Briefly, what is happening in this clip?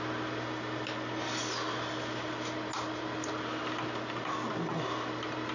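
Plastic JagdTiger model kit parts clicking and tapping as they are handled and pressed together.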